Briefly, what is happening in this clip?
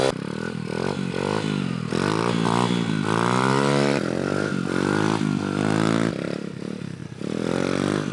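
Apollo 125cc dirt bike's small single-cylinder four-stroke engine being revved hard as it is throttled up into wheelies.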